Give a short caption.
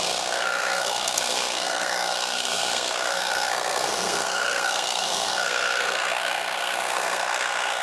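Battery-powered handheld tea harvesting machine running, its toothed cutter clipping tea shoots with a steady buzz.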